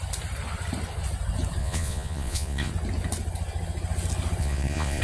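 Wooden ox cart drawn by two oxen rolling along a concrete lane: a low rumble of its wheels that grows louder as it draws near, with scattered sharp clacks of hooves and wood.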